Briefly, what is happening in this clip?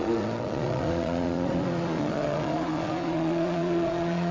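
Infiniti V6 engine with an AFE Takeda air intake, heard from inside the cabin while accelerating in one gear. The revs climb steadily from about 2,000 toward 7,500 rpm, so the engine note rises smoothly in pitch throughout.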